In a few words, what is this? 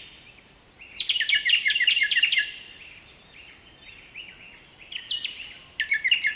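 cockatoo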